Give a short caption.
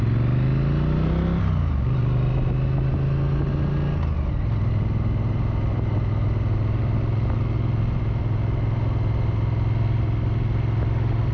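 Triumph Street Twin's 900 cc parallel-twin engine and exhaust running under way. The engine pulls at a steady speed.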